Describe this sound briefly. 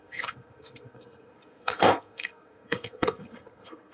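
Irregular sharp clicks and knocks from things being handled on a desk.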